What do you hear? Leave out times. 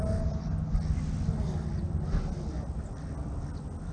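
Outdoor background noise at a pond: a steady low rumble.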